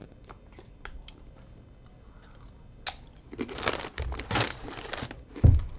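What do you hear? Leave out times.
A foil potato-chip bag crinkling as it is handled.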